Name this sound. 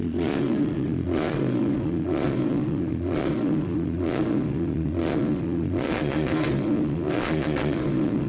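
motorcycle engine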